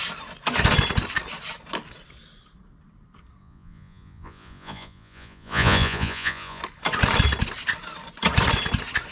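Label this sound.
lawn mower engine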